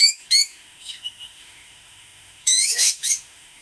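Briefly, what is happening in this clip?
Caged lovebirds chirping: sharp, high chirps.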